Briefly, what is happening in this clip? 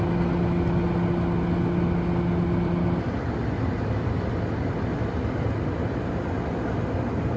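Fire truck's diesel engine running steadily at the fire scene, a constant hum over a rushing noise.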